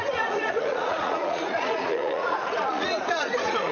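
A crowd of young people talking and shouting over one another, excited chatter with many voices at once.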